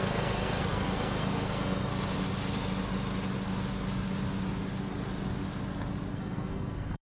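Ariens riding lawn mower's engine running steadily as it drives across the lawn. A short rising chime sounds right at the start, and after a sudden break near the end the engine is heard quieter.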